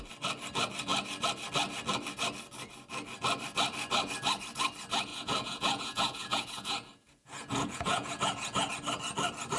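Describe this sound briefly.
Jeweler's saw cutting through a silver back plate in quick, even strokes.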